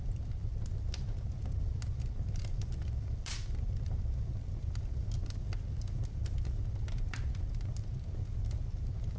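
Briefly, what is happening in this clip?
Wood fire crackling.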